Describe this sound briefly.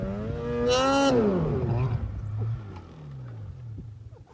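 Snowmobile engines revving hard and easing off again and again as the sleds ride through deep powder. The pitch rises and falls in repeated surges, with a hiss of snow behind it.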